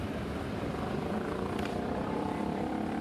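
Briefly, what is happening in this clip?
A column of cruiser motorcycles riding past at low speed, their engines running in a steady mixed drone.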